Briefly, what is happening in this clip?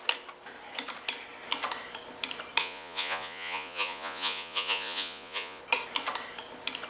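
Quick, irregular light clicks and taps of small hand work on a hard work surface.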